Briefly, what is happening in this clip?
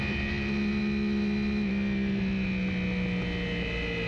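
Yamaha YZF-R1 sport bike's inline-four engine at speed, with pitch climbing under hard acceleration and dropping with each gear change and as it slows into corners. Steady wind rush runs underneath.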